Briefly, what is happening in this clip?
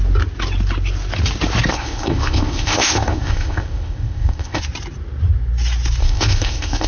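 A chinchilla scuffling and rustling about, with irregular light taps and scratchy sounds as it moves in and around a metal pan of bath dust, over low thumps and rumble.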